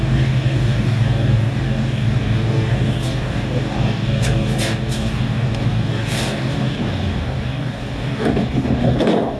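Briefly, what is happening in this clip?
A vehicle engine idles steadily.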